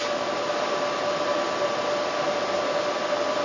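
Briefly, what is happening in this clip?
Tack welding stainless steel spoons with an electric arc welding torch: a steady hum with a high whine runs throughout.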